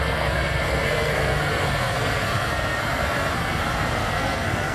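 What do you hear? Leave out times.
Diesel engines of semi trucks running as the tractor-trailers pass one after another, a steady loud drone.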